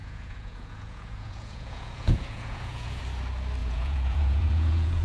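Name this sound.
car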